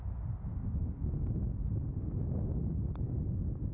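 Wind buffeting the microphone, a steady low rumble, with one sharp click about three seconds in as a putter strikes the golf ball on a short tap-in putt.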